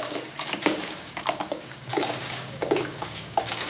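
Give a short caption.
Wet sloshing and dripping as a hand works cotton fuse threads through a bowl of black-powder slurry, in many irregular small splashes.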